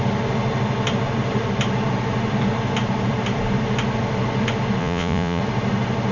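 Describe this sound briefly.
Steady low electrical hum.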